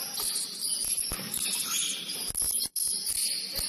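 Basketball game court sounds in a gym: scattered thuds of the ball and feet on the hardwood floor, with high-pitched sneaker squeaks.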